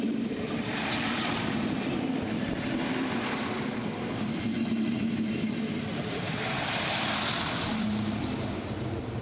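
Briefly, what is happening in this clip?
Alstom Coradia LINT 41 diesel railcar running past close by.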